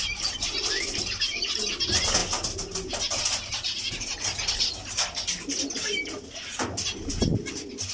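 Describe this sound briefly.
A flock of zebra finches calling constantly while they feed, a busy chatter of many short chirps overlapping one another.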